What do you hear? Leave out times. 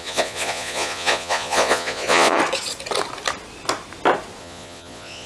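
Cardboard and paper packaging being opened by hand: rustling, crinkling and tearing of the box and its cardboard insert, broken by irregular sharp clicks and taps.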